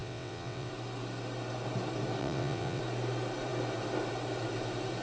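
Steady low hum under an even hiss, with no distinct strokes or clicks.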